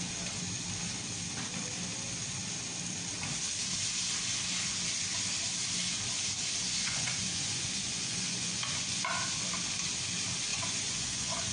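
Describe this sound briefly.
Chicken pieces sizzling in a hot frying pan while a spatula stirs them, scraping and clicking against the pan.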